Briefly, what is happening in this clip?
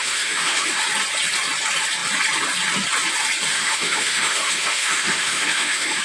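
A steady, even hiss like running water, with no distinct events.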